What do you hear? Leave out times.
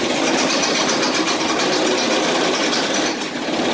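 Zamperla Family Gravity Coaster mine train running on its steel track: a steady mechanical rumble and rattle of wheels on rails.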